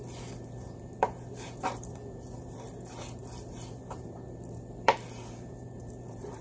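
Kitchen knife cutting food on a cutting board: a few sharp knocks of the blade on the board, with three louder ones about a second in, half a second later, and again toward the end.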